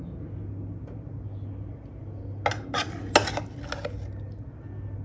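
A metal serving spoon clinking and scraping against a bowl of pork-trotter pickle, a quick run of clinks about three seconds in, over a steady low hum.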